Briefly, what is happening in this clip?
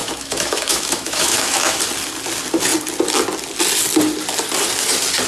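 Thin clear plastic wrap crinkling and crackling as it is pulled off by hand and bunched up.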